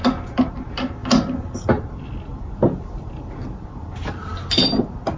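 Light metal clicks and knocks from the steel jack handle of a benchtop hydraulic shop press as it is worked at the bottle jack to back off the ram, scattered through, with a small cluster near the end.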